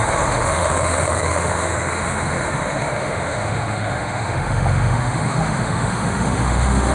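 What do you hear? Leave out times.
KiHa 261 series diesel multiple unit idling.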